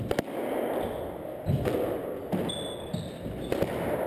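Squash rally on a hardwood court: sharp cracks of the ball off racquet and walls, twice in quick succession about a third of a second in and again near the end, with a brief high shoe squeak on the floor in the middle and players' footsteps thudding, all echoing in the enclosed court.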